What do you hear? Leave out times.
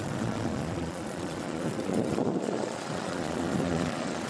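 Engines of several police touring motorcycles running as the group rides by close.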